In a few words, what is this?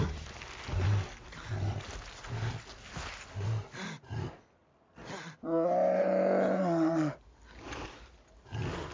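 bear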